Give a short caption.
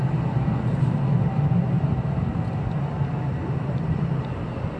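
Busy city street traffic.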